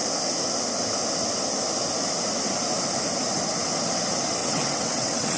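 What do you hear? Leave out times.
Flash flood in a dry riverbed.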